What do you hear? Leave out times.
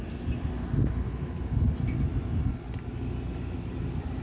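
Wind rumbling on the microphone over the steady low hum of rooftop air-conditioning condensing units running.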